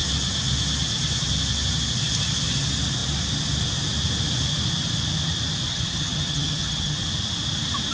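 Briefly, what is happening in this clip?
Steady buzzing chorus of insects, with a constant low rumble underneath.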